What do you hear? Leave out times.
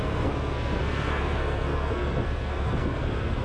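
Motor scooter running at a steady riding speed, with a strong, even low rumble.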